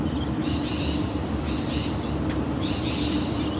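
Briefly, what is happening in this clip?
Outdoor background: a steady low hum.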